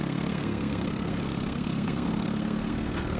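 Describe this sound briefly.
Briggs & Stratton LO206 single-cylinder four-stroke kart engine running at race speed, heard onboard, its pitch rising and falling several times as the kart speeds up and slows through the track's bends.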